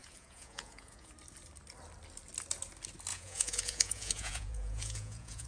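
A cat eating wet cat food close up: quick wet chewing and smacking clicks, growing denser in the second half, with a low rumble building near the end.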